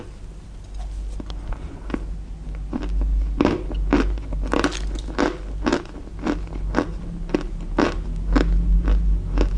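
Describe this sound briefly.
Close-miked crunching and chewing of a lump of white Turkestan edible clay.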